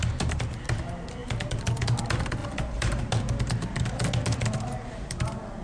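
Typing on a computer keyboard: a quick, irregular run of key clicks, over a low steady hum.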